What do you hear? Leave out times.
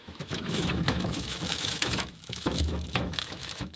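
Kitchen handling sounds: a string of knocks, thuds and clatter from cupboard doors, drawers and cookware.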